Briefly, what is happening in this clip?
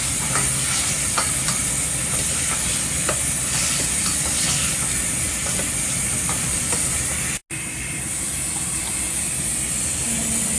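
Food sizzling in a frying pan: a steady hiss with scattered light clicks of a utensil against the pan.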